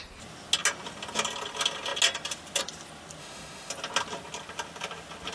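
A hand screwdriver with a T20 Torx bit undoing the side-panel screws of a washing machine: small irregular clicks and ticks of the bit and screws, with one sharper click about two seconds in.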